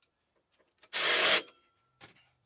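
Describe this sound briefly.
Hand tools working on a garden tractor's rear PTO shaft and bearing flange: scattered light metal clicks and taps.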